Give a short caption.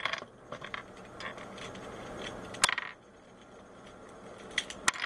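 Plastic Rubik's Cube being pried apart by hand.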